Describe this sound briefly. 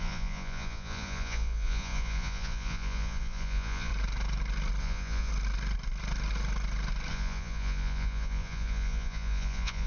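Racing kart's single-cylinder engine running hard at racing speed, heard from on board over heavy wind rumble on the microphone. The engine note dips briefly a few times.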